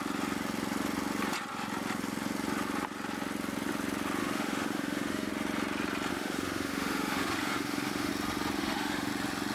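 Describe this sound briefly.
Small gasoline engine running steadily as it drives a log splitter. Sudden sharp knocks break in several times.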